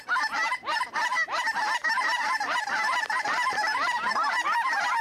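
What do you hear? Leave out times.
A large flock of lesser Canada geese calling loudly and without a break, many short, high honks overlapping, as the birds drop in close to land.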